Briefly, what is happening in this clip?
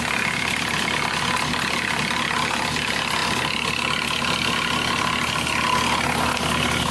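Woodland Mills TF46 PRO PTO-driven wood chipper running off a tractor and chipping branches: a steady engine hum under the rush of chips and air blowing out of the discharge chute.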